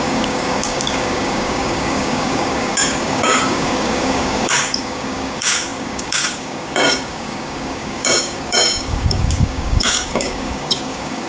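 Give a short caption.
Metal spoon and fork clinking against white ceramic bowls.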